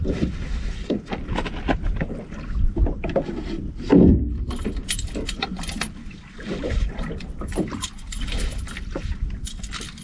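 Gear being handled on the deck of a small skiff: scattered knocks, clicks and light rattles, with one louder thump about three and a half seconds in, over a steady low rumble.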